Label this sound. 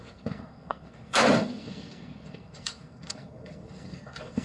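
rifle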